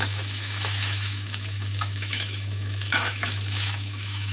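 Fish fillets sizzling on the hot, buttered plates of an electric sandwich griller: a steady hiss with scattered small crackles, a sharper one about three seconds in.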